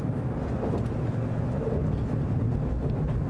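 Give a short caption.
Steady low rumble of an N700 series Shinkansen running along the line, heard from inside the passenger car: wheels on rail and the car's running noise, with a few faint clicks.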